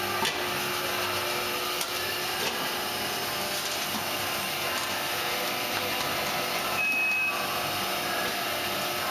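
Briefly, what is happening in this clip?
Steady machinery noise of a pail-filling line, the net-weight filler and conveyors running.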